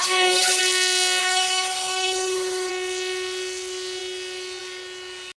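Electric motor and propeller of a small foam flying wing whining up to full throttle, then holding one steady pitch while slowly fading. The sound cuts off abruptly near the end.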